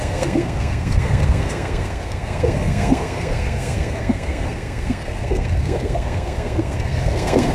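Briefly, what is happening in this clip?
Lake water lapping and gurgling in many small irregular splashes over a steady low rumble.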